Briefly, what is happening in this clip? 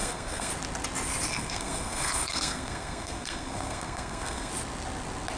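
Paper flaps of a lift-the-flap book being lifted and pressed down by hand: faint paper rustling with light taps and clicks.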